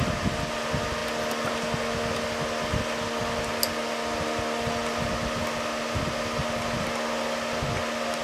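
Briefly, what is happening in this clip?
Steady mechanical hum like a running room fan, with scattered small clicks and knocks.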